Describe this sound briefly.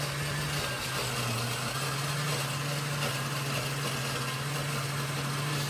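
Oster countertop blender motor running on its low puree setting, blending roasted red peppers into a thick puree.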